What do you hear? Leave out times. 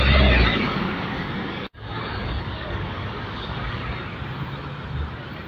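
Street traffic noise.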